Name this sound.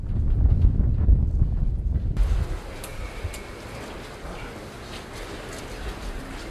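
wind noise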